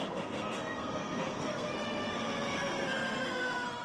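Electric streetcar passing on its rails: wheel and rail noise under a whine of several high tones that slide slowly down in pitch as it goes by, with a few clicks in the first half second.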